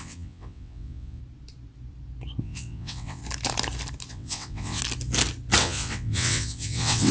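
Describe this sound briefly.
Thin clear plastic bag crinkling as fingers handle a small plastic miniature inside it.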